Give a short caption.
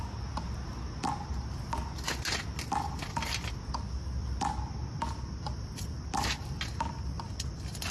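Squirrels taking and cracking peanuts in their shells.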